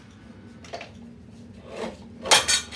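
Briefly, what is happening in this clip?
Cut pieces of thin sheet steel clanking and clattering as they are handled and stacked: irregular sharp metallic clanks, each with a short ring.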